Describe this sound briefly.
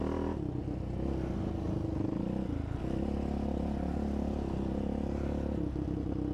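Yamaha Raptor 700R quad's single-cylinder four-stroke engine running under load on a rough dirt trail, the engine note rising and falling with the throttle, with knocks and rattles from the bumps.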